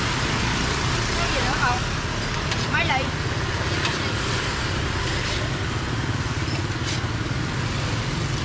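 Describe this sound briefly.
Steady road traffic of motorbikes and cars passing on a busy city street, with voices talking close by.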